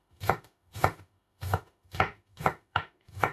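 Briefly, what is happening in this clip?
Kitchen knife dicing okra on a wooden cutting board: sharp chopping knocks, two.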